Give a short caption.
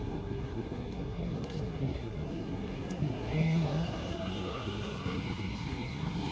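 New York City subway train (N train) pulling into the station: a steady low rumble of wheels on the rails.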